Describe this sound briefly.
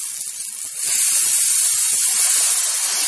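Dosa batter sizzling on a hot cast-iron tawa.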